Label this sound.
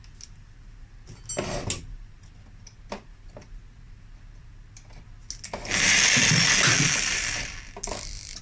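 power tool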